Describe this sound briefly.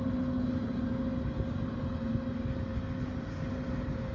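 Freight train cars (tank cars, gondolas and covered hoppers) rolling past close by: a continuous rumble of steel wheels on rail with a steady tone and a lower hum that wavers in strength.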